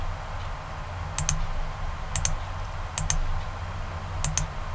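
Computer mouse button clicked four times, about a second apart, each click a quick double tick of press and release, over a faint low hum.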